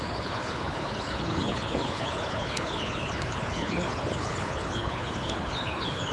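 Scattered short, high bird chirps over a steady outdoor background hiss.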